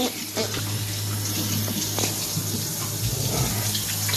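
Kitchen tap running into a stainless steel sink, a steady hiss of water, with a few light knocks.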